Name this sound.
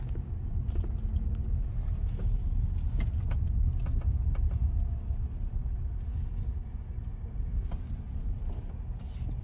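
car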